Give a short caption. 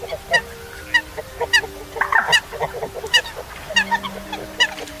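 A flock of Eurasian coots calling.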